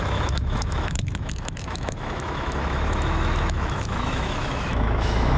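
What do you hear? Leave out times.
Vehicle engine running close by with a steady low rumble as the tyres roll over small objects. Several sharp cracks and crunches come through as plastic and shell break under the wheels.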